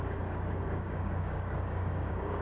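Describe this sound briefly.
The motor yacht's marine diesel engines running at idle, a steady low rumble.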